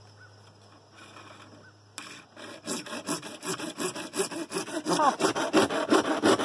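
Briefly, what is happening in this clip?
Small hand saw cutting through PVC pipe in rapid back-and-forth strokes.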